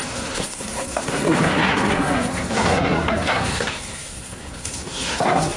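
A barred metal jail-cell door being unlocked and opened: keys and metal clinking and rattling in several short spells.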